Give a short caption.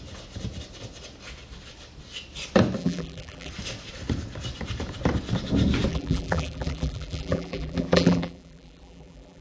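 Bristle brush scrubbing the plastic housing of a Crown 18V cordless drill in a tub of soapy water.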